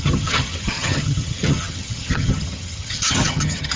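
Corrugated steel door of a shipping container being pulled open by hand: scattered knocks and rattles, with one sharp knock about three and a half seconds in.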